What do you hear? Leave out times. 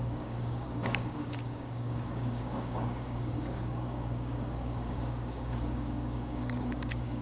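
An insect chirring steadily in a high, even tone over a low hum. A few short knocks break in.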